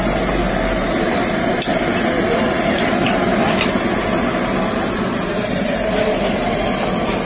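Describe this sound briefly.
Steady background noise at a street food stall.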